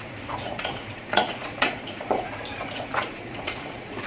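Hands mixing raw chicken pieces into a spice marinade in a stainless steel bowl: irregular clicks and knocks against the metal bowl, the loudest about a second and a half to two seconds in.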